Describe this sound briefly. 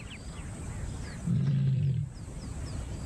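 Lioness calling.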